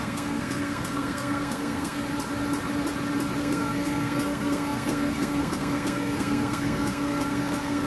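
A 1959 Will MZAK-Fa-H paper ruling machine running reel to sheet at about 110 m/min: a steady mechanical hum with a rapid, regular high clicking, about three to four clicks a second.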